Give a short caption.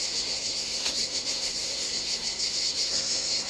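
Steady high-pitched chorus of insects chirping.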